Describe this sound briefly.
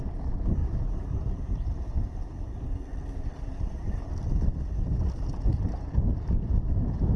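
Mountain bike rolling down a dirt singletrack trail: steady tyre noise on the dirt and short rattles and knocks of the bike over bumps, under heavy wind buffeting on the microphone.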